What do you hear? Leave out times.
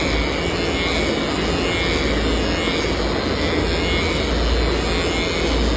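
Corded electric pet clippers running with a steady buzz as they shave a dog's belly fur.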